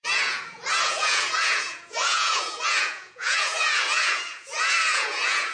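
A group of young children chanting together in unison, in loud rhythmic phrases about a second long with short breaks between them, as when a class recites a lesson aloud.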